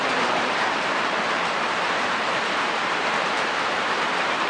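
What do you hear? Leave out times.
Heavy rain falling steadily: a loud, dense, even hiss with no let-up.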